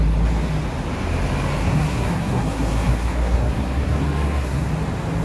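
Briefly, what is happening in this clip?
Steady road traffic on a busy city street: a continuous low rumble of vehicle engines and tyres going by.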